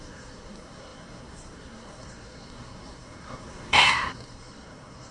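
Crickets chirping faintly and steadily in the background. A short, loud slurp a little past three and a half seconds in as tea is sipped from a cup.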